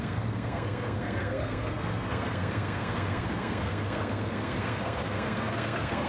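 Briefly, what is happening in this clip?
A pack of stock-bodied dirt-track race cars running at racing speed, a loud, unbroken engine din with engine notes rising and falling as cars pass.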